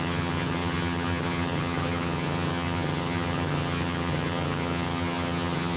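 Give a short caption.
Kohler XT7 single-cylinder lawn mower engine on a Lawn-Boy Insight walk-behind mower running steadily at a constant speed.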